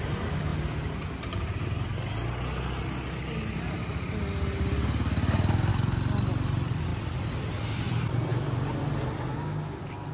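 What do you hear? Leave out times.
Busy town street ambience: motor scooter and traffic noise passing, with voices in the background.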